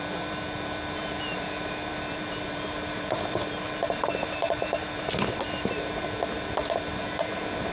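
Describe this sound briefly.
A faint steady electrical hum.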